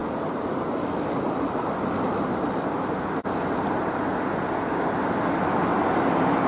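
An insect chirring in the undergrowth: one continuous high, faintly pulsing trill, over a steady rushing background noise that grows louder near the end. The sound drops out briefly about halfway through.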